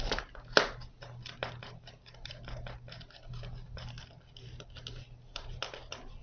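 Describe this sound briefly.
Screwdriver turning and tightening the terminal screw of an RCCB (residual current circuit breaker) to clamp the neutral wire. It makes a run of small, irregular clicks and scrapes of metal and plastic.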